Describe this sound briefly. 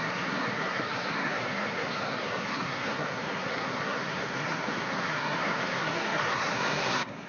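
Steady loud rushing roar of a river in flood.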